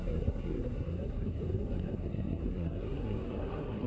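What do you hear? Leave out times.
Steady wind rush buffeting the camera microphone of a paraglider in flight, a loud low rumble of airflow. A few faint thin high tones come and go over it.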